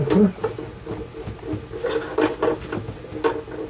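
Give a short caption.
Hand screwdriver driving a long screw into a servo mounting plate.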